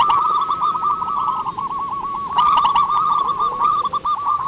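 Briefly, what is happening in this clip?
Zebra dove cooing: long phrases of rapid, staccato coos, repeated again and again with short pauses between them.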